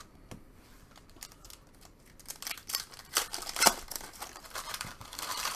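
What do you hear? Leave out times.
A foil trading-card pack wrapper crinkling and tearing open in the hands.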